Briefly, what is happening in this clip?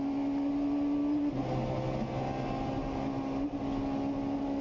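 Peugeot 306 Maxi rally car's four-cylinder engine at high revs, heard from inside the cabin.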